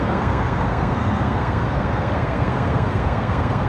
Mitte, Berlin, Deutschland - Berlin. Potsdamer Platz
Standort: Potsdamer Platz (historische Kreuzung Potsdamer Straße Ecke Ebertstraße). Blick Richtung Nord.
Kurzbeschreibung: Dichter Verkehr, Touristen, Kinder auf dem Schulausflug.
Field Recording für die Publikation von Gerhard Paul, Ralph Schock (Hg.) (2013): Sound des Jahrhunderts. Geräusche, Töne, Stimmen - 1889 bis heute (Buch, DVD). Bonn: Bundeszentrale für politische Bildung. ISBN: 978-3-8389-7096-7
Berlin, Germany, 26 April 2012, 10:30